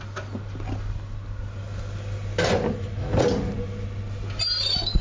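A lidded Tupperware Ultra Pro casserole dish being loaded into an oven: scraping and clatter as it slides in, then a knock near the end.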